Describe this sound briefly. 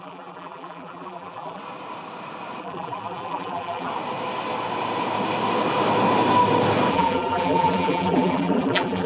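A class 757 diesel locomotive, its Caterpillar V12 engine running, hauls a passenger train past.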